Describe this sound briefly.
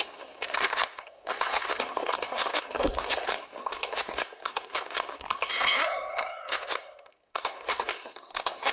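Crazy Launch multi-shot toy blaster firing soft bullets in rapid runs of sharp shots, with clacks of the bullets striking and knocking over stacked plastic cups.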